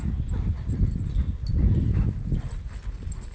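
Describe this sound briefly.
A dog panting hard and rhythmically, out of breath from chasing the ball.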